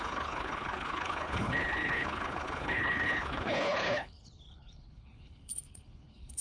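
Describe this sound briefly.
Tractor engine running steadily at idle.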